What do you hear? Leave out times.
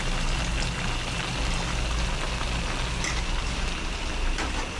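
Oil sizzling in a pan on the stove, a steady crackle with scattered small pops, over a low hum.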